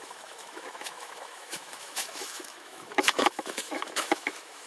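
A shallow creek trickling over stones, then footsteps crunching through dry fallen leaves in a quick run of steps from about three seconds in.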